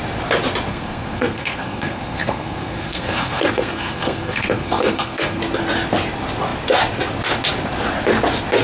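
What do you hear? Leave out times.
Scattered sharp slaps and taps of a signer's hands striking each other and her body while signing, irregular and about fifteen in all.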